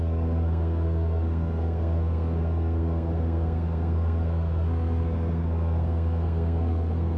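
Cessna 172's piston engine and propeller droning steadily inside the cabin as the plane climbs out after takeoff at climb power: a deep, even hum with no change in pitch.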